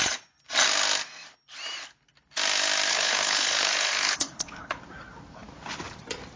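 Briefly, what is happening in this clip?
A power tool runs in three loud short bursts and a weaker fourth.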